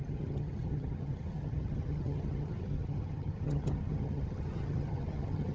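A car being driven, heard from the driver's seat: a steady low rumble of engine and road noise, with one short knock a little past halfway.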